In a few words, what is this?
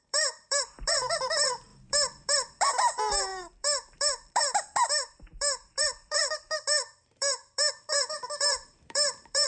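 rubber chicken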